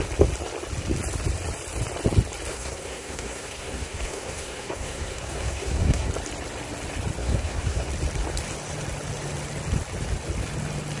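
Octopus and vegetables sizzling on a barbecue hotplate: a steady crackling hiss, with an irregular low rumble underneath.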